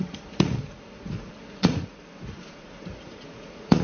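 Three sharp knocks, a little over a second and then about two seconds apart, as the radiator's shipping box is handled and opened. A faint steady fan hum runs underneath.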